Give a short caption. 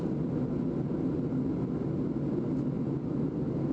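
Airliner cabin noise in cruise flight: a loud, steady rumble of engine and airflow that does not change.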